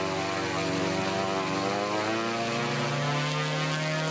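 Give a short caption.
Seven-cylinder Brownbear Septa 162 model radial engine running on a test run, a steady hum with many layered tones.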